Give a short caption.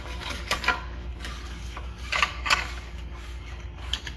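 Flat steel recoil-starter spring of a small Johnson/Evinrude outboard being worked by hand into its starter housing: irregular metallic clicks, clinks and brief scrapes as the spring strip knocks and slides against the housing.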